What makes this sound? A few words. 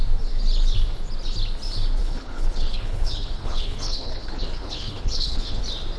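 footsteps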